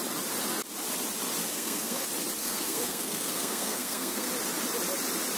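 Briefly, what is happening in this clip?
Hum-Hum waterfall in full flow: a steady, dense rush of falling water.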